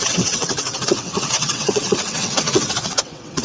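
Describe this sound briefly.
Knife blade cutting away the excess of resin-soaked carbon fiber cloth along the mould edge while the resin is half cured.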